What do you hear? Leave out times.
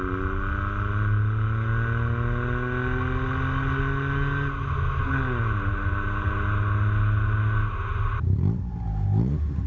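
Toyota Aygo's 998 cc three-cylinder engine through a sport exhaust, heard at the tailpipe while accelerating, its pitch climbing with the revs and dropping at two gear changes.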